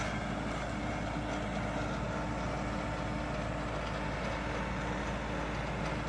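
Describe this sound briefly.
Kioti NX4510 tractor's diesel engine running steadily.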